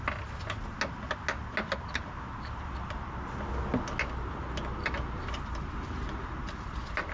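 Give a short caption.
Irregular metallic clicks and clinks of hand tools and parts being handled on a diesel engine, over a low steady rumble.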